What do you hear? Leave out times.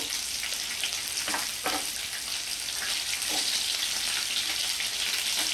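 Beef intestines and rice cakes sizzling steadily on a tabletop grill pan, with a few scattered clicks as a spoon and chopsticks tap against the pan.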